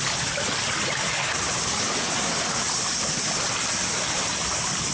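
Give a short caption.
Steady high-pitched insect chorus over a wash of outdoor background noise.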